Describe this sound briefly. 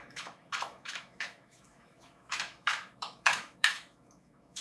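A tarot card deck being shuffled by hand: runs of short, crisp card snaps and flicks in several irregular bursts, with quiet pauses between.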